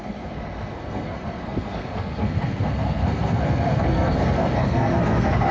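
Vintage electric tram rolling past on street rails: a low rumble and clatter of its wheels on the track, growing louder from about halfway through as the car passes close alongside.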